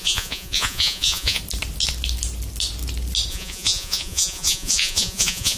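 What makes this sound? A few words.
finger clicks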